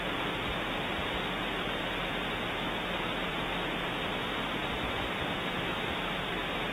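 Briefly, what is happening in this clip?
Steady, even hiss of static from a low-quality outdoor camera microphone.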